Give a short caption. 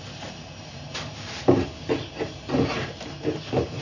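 Pans and metal utensils clattering.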